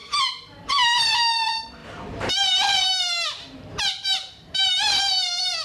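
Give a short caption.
A cut piece of popped rubber balloon, stretched between the fingers and blown through like a reed, squealing in a string of high, wavering wails that sound like a baby crying.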